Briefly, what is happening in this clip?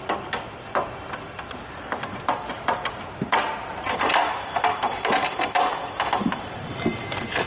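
Hands working on a motorcycle's rear chain cover and sprocket area.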